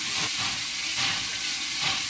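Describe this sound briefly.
Steam locomotive hissing loudly, steam escaping around its cylinders and drivers, with a rapid uneven pulsing under the hiss.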